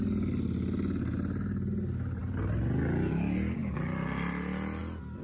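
Sport motorcycle engine accelerating hard away, its pitch climbing and dropping with each upshift, then growing fainter near the end.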